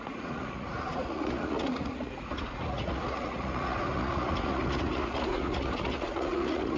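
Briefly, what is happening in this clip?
Trek Slash full-suspension mountain bike riding down a dirt trail: continuous tyre noise and rattling of the bike over the ground, with a steady buzzing drone that comes and goes and scattered knocks from bumps.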